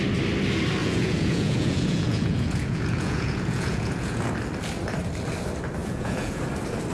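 Steady, loud rumbling and rattling background noise that eases a little about halfway through.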